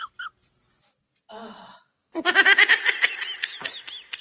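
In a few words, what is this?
laughter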